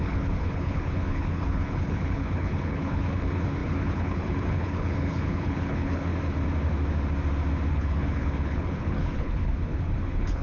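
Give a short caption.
Diesel engine of a heavy construction machine running steadily under work.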